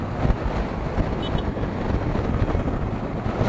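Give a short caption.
Yamaha R15 V3's 155 cc single-cylinder engine accelerating hard through fifth and sixth gear from about 85 to 125 km/h, mixed with heavy wind noise on the microphone.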